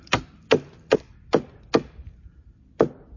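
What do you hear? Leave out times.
A wooden stake being chopped to a point with a blade, resting on a log.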